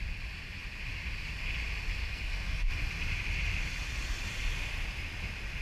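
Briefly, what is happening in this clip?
Wind buffeting a head-mounted GoPro's microphone over surf washing in the shallows.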